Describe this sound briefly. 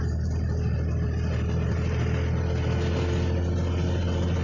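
Passenger bus engine running steadily with road noise, heard from inside the bus on winding ghat bends.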